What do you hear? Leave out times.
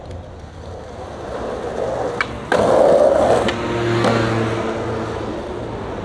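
Skateboard rolling on street asphalt.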